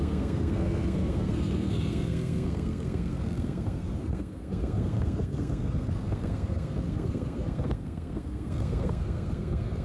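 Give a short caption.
Motor vehicle running on the road: steady engine and road noise.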